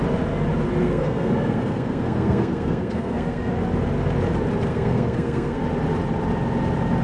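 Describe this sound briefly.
The Isuzu Erga 2PG-LV290N3 city bus's diesel engine and drivetrain running, heard from inside the bus. The engine note rises and falls several times as the bus speeds up and slows, over a steady road rumble.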